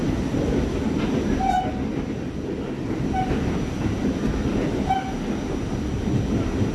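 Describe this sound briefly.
R44 subway train running along the track.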